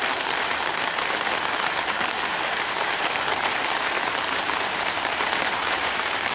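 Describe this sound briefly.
Rain falling steadily onto floodwater standing in a street: an even, unbroken hiss of drops hitting the water's surface.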